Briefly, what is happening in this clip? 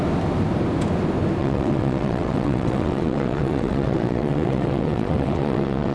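Boeing 787-8 airliner cabin noise during the climb after takeoff: a steady, loud rush of engine and airflow, with a few sharp clicks.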